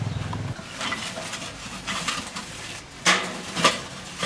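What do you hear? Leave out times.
A motor runs with a low, steady hum that swells and fades.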